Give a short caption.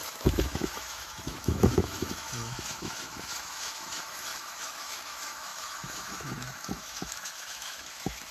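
Battery-powered Thomas & Friends toy engine running along plastic track: a steady whirring rattle.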